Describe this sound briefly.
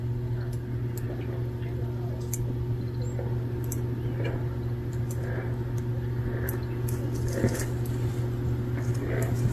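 A steady low hum under soft, scattered clicks and crunches from footsteps in snow.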